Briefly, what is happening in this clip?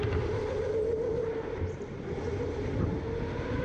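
Electric go-kart motor whining, its pitch sliding down and back up with speed through the corners, over rumble from the kart.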